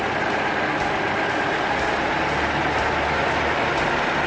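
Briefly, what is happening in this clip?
Engine of a 1913 25 hp chain-driven Albion charabanc idling steadily, just after being started.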